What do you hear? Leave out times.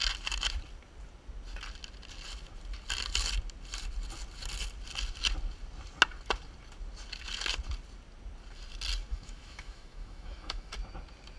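Dead, dry fan-palm fronds and their fibrous frond bases scraping and crackling in bursts as they are torn and worked loose by hand.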